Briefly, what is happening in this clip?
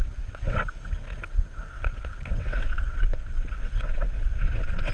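Mountain bike descending a dirt forest trail at speed, heard from a helmet camera: heavy wind rumble on the microphone, tyres on dirt, and the bike knocking and rattling over bumps, with a steady high buzz.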